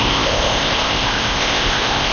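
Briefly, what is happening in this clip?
Steady ambient hiss inside a tropical glasshouse, with a few faint, short high chirps and small clicks scattered through it.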